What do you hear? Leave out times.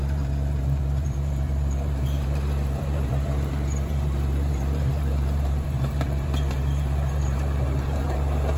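Ride-on miniature train in motion: a steady low drone from the locomotive, with wheel and track noise.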